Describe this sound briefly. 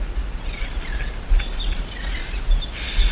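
Wind buffeting the microphone as a steady low rumble, with scattered short, high bird chirps calling on and off.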